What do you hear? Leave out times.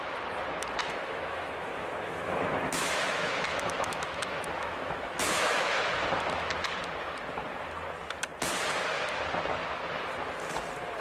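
Fireworks shells bursting in the sky.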